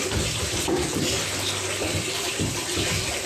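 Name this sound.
football kicks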